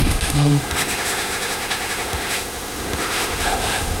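A man's voice trails off in the first second. Then comes faint scratching of a stylus writing on a pen tablet, strongest near the end.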